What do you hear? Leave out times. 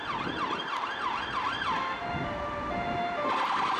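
Emergency vehicle siren sounding in a fast rising-and-falling yelp.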